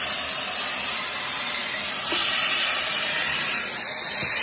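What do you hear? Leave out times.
Stick vacuum cleaner running steadily with a hissing suction rush.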